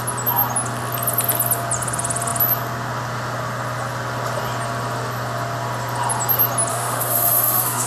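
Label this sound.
ambience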